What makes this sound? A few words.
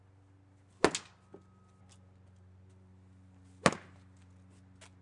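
stick impact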